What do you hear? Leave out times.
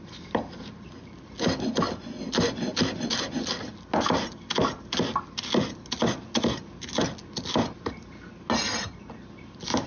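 A knife peeling an onion, with faint scattered scrapes and clicks.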